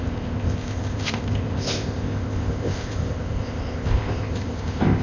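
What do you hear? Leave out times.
Steady indoor room hum with a low rumble, broken by a few faint, short knocks.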